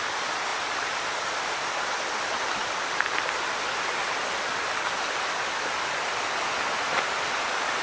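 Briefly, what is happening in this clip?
Shallow rocky creek running over stones, a steady rush of water with faint splashing ticks.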